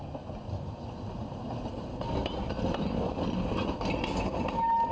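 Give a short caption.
Historic electric streetcar passing close on its rails.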